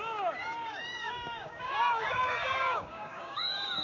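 Spectators shouting and cheering at a youth football play, many voices overlapping. Near the end, a referee's whistle blows a steady high note, ending the play.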